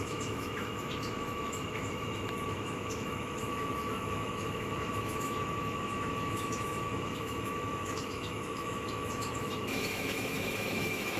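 A steady mechanical hum with a thin high whine, and a few faint light clicks. The whine shifts in pitch about ten seconds in.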